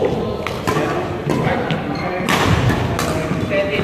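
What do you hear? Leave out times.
Badminton rally: sharp racket strikes on the shuttlecock.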